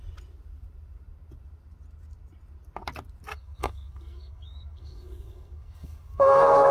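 Brass quick-connect hose couplings clicking a few times as they are handled. Then, about six seconds in, a just-repaired SEAFLO diaphragm water pump starts abruptly and runs with a loud, steady hum, pumping water from the tank.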